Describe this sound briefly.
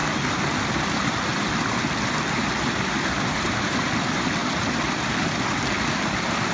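Floodwater swollen by rain pouring over a low overflow weir and churning around the trap: a steady, unbroken rush of water.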